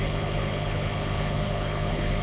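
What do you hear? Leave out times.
Steady low electrical hum of a homemade protein skimmer's pump running on a small saltwater aquarium, with a faint even hiss.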